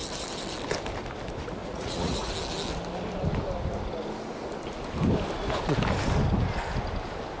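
Wind buffeting the microphone over a flowing river, with a brief hiss about one and a half seconds in and a short low hum a second later. Faint voices come in near the end.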